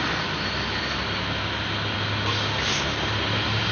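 Diesel railcar train pulling away, its engines giving a steady low drone. A short hiss comes about three seconds in.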